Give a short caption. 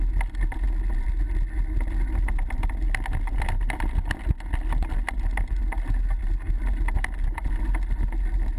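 Mountain bike riding fast down a dirt singletrack: steady wind rumble on the microphone with constant rattling and knocking as the bike bounces over roots and bumps.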